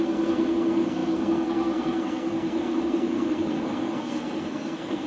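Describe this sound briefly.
Electric potter's wheel running at a steady speed, its motor giving a steady hum.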